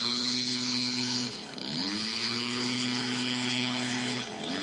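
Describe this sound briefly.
A radio-controlled aerobatic airplane's engine and propeller, in flight. Its pitch rises and falls over and over as the throttle changes through the manoeuvres.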